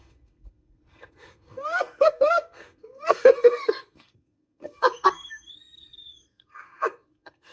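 A person laughing hard in high-pitched bursts: a quick "ha-ha-ha", then longer fits with gasping breaths between them, and a thin high squeak partway through.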